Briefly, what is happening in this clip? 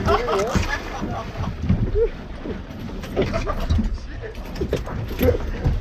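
Water rushing and splashing along a small sailing dinghy's hull, with wind buffeting the microphone, broken by a few short voice sounds.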